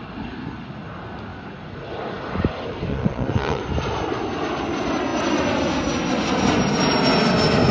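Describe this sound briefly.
Small twin-engine business jet with rear-mounted turbofans flying low overhead.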